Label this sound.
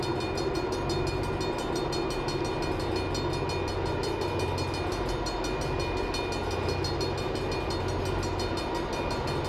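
diesel locomotive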